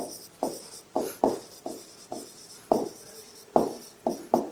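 A pen writing on a whiteboard: about a dozen short, separate strokes as a line of handwriting is put down.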